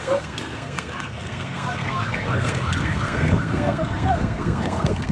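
A crowd of protesters shouting over one another, with many short cries that rise and fall in pitch, growing denser from about halfway through.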